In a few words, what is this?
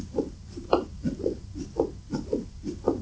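CPR mannequin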